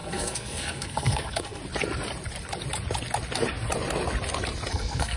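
Pigs grunting and rooting through dry leaf litter for scattered feed pellets, with short rustles and crunches.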